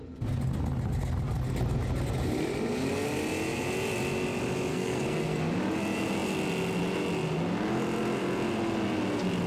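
Drag-car V8 engines revving hard on the start line, the pitch climbing and falling again and again. The loud engine sound comes in abruptly about half a second in, and near the end the Chevy Nova goes into its burnout with its rear tyres spinning.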